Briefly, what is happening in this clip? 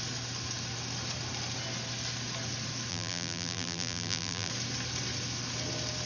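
Potatoes frying in a pan, a steady sizzle.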